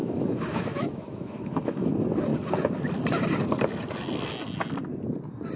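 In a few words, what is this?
skateboard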